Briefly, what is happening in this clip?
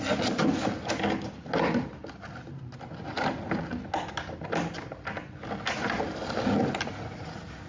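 Hard plastic tool case being handled on a tiled floor: irregular clicks and knocks as it is laid flat, its latches are snapped open and the lid is lifted.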